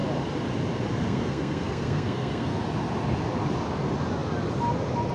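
Steady rush of water pouring down the Shushtar waterfalls, the man-made cascades of the town's historic hydraulic system.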